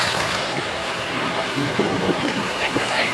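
A full-size pickup truck rolls slowly past towing a flatbed trailer loaded with a demolition derby car, its engine running at low speed, with faint voices in the distance.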